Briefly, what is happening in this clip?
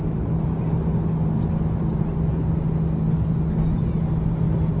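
Airliner's jet engines at takeoff power, heard from inside the cabin over the wing: a loud, steady rumble with a constant low hum through the takeoff and initial climb.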